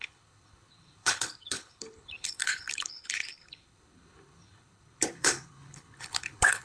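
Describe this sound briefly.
Eggs cracked one after another on the rim of a stainless steel mixing bowl: a series of sharp shell cracks and taps, with softer crackling and wet plops between them as the eggs drop into the bowl.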